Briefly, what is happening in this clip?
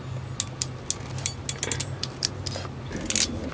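Hand wiring tools at work on automotive wires: a wire stripper and a crimping tool for Deutsch terminals.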